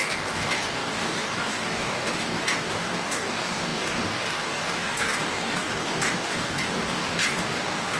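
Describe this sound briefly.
Steady rain shower hissing, with many individual drops striking close by as sharp ticks.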